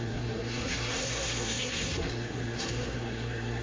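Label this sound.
water tap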